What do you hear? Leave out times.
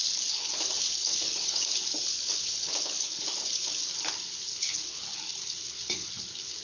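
Onion, curry leaves and a dried red chilli sizzling in hot sesame oil in a steel kadai while a wooden spatula stirs them, with occasional sharp taps and scrapes of the spatula against the pan.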